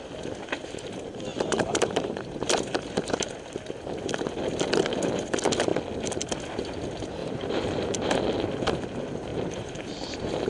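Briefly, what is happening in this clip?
Mountain bike riding fast down a dirt forest trail: the tyres roll over the ground with a continuous rumble that swells and eases, and the bike makes frequent sharp rattles and knocks as it runs over bumps, in clusters through the descent.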